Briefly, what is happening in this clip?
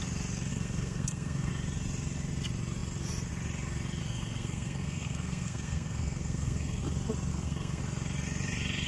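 Steady low outdoor rumble with a light hiss, and a few faint crunches from chewing raw jicama.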